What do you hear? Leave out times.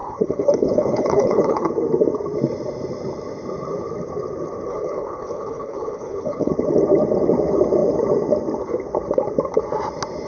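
Scuba diver breathing through a regulator underwater.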